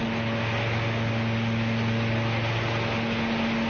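Hazelnut thresher (patoz) running steadily while husking and cleaning hazelnuts: a constant engine-like drone with a low hum, over a dense, even rushing noise.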